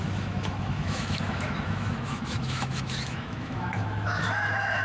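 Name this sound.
rooster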